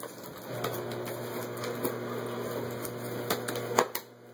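Wrapping paper and tissue paper crinkling and tearing as a toddler handles a wrapped gift box. A steady hum comes in about a second in and stops with a sharp click near the end.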